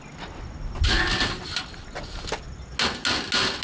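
Sharp metallic taps as a hand crimping tool knocks an aluminum border strip, four quick taps near the end, seating the strip so the mitered corners of the screen frame meet. A shorter clatter of handling comes about a second in.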